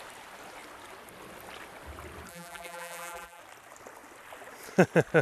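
Seawater lapping and trickling against the rocks at the waterline, a steady wash. Near the end a quick run of about five short, loud, falling voice-like notes cuts in.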